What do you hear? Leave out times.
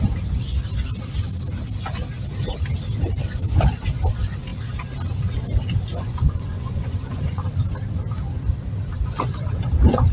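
Low rumble of a car driving over a rough, muddy dirt road, heard from inside the cabin, with scattered knocks and rattles from the bumps.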